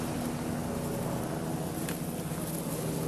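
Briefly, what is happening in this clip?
A car passing slowly at close range, its engine running with a steady low hum.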